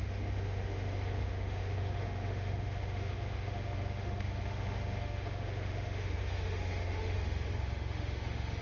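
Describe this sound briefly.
Motorcycle engine running steadily at motorway cruising speed, heard from on the bike, with a constant rush of wind noise.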